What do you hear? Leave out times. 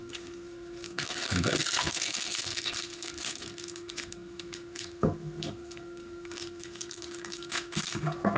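Trading-card pack wrappers being crinkled and torn open by hand, with light taps and clicks of cards being handled on a table.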